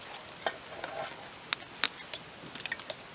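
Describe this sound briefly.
A spoon clinking and scraping against an open tin can and plates as food is dished out.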